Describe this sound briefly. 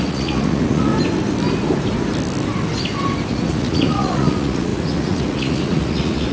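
Continuous low rumbling of distant thunder, with birds chirping in short high calls over it.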